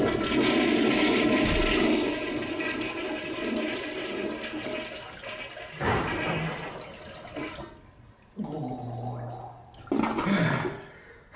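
A loud rush of water like a toilet flushing, starting at once and fading away over several seconds. A few shorter, softer sounds follow near the end.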